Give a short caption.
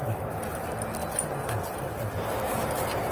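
Metal tools clinking and clicking on a Saab engine's timing chain tensioner as a large socket and ratchet back it out.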